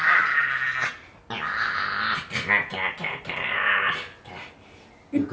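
Small white dog play-growling in three breathy bursts, each about a second long, while being tickled on its back in rough play, with a short vocal sound near the end.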